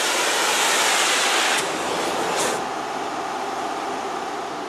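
Gas torch flame hissing steadily. The hiss drops away after about two and a half seconds, leaving a quieter hiss with a faint steady hum.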